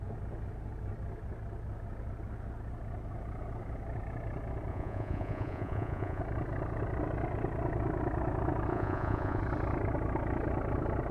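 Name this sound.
diesel locomotive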